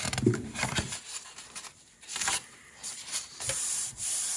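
Colouring-book page turned by hand with a paper rustle, then palms smoothing the new spread flat, a soft sliding hiss near the end.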